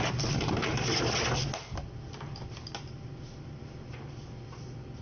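Paper pages of a service manual rustling as they are handled, ending in a sharp click a little under two seconds in; then a quiet room with a low steady hum.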